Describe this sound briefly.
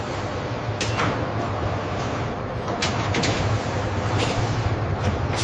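Automated factory machinery running: a steady low hum under repeated clicks and clunks.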